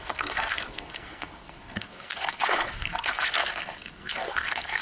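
Shallow water splashing and sloshing in short, irregular splashes as someone wades and gropes through it by hand for fish, with louder splashes about two and a half and three and a half seconds in.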